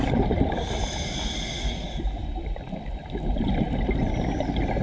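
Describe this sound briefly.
Diver breathing underwater through a scuba regulator.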